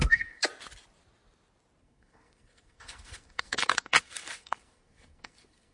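Camera handling noise: a heavy thump as the camera is moved, then a cluster of clicks, rustling and scraping about two and a half to four and a half seconds in as it is set back in place, with a few faint clicks near the end.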